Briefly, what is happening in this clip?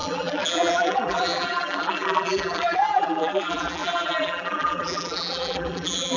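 Basketball game sound in a large hall: a basketball bouncing on the hardwood court amid steady talk and shouts from players, coaches and spectators.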